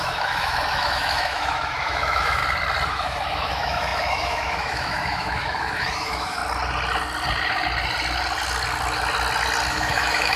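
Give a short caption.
Tractor diesel engine running steadily close by, a constant low rumble that does not stop.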